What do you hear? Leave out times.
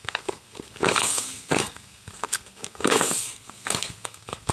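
Paper squishy shaped like a Sour Patch Kids candy bag crinkling and crackling in irregular bursts as it is squeezed and handled.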